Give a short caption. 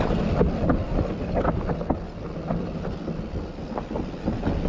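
Mountain bike being ridden over a rough dirt forest trail, heard from a chest-mounted GoPro: a continuous rumble of tyres and rattling frame and parts, with many small knocks and wind on the microphone.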